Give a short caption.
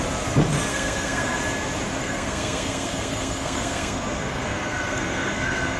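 Heavy mining machinery working: the steady drone of a large Komatsu hydraulic mining excavator and haul trucks.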